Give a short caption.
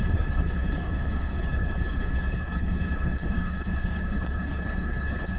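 Helicopter engine and rotor noise from the news helicopter.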